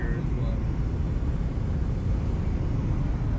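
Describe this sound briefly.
Interior cabin noise of a 1996 Ford Thunderbird cruising at highway speed: a steady drone of engine, tyre and road rumble.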